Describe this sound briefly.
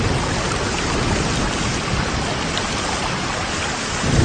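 Steady rain falling.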